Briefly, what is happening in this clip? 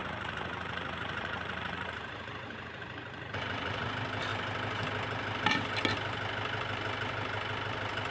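Mahindra 4550 tractor's diesel engine running steadily.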